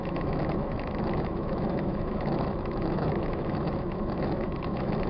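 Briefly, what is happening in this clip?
Mountain bike riding on asphalt, heard from a camera on the bike: wind rushing over the microphone and tyres rolling, with a couple of sharp clicks.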